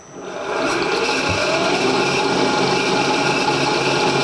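Milling machine spindle coming up to speed about half a second in, then running steadily as a 3/8-inch end mill cuts a wrench flat about 40 thousandths deep into the mandrel.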